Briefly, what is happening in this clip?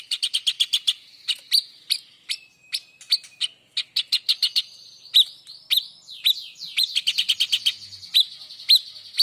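White-breasted babbler (Stachyris grammiceps) singing its sharp 'ngepik' variation.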